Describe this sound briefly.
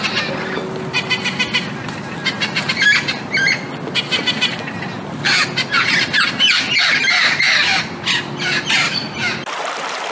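Rainbow lorikeet chattering and screeching in rapid high bursts.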